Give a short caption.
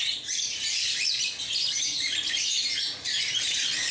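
Several pet African lovebirds chirping without pause, a dense high-pitched chatter of overlapping calls.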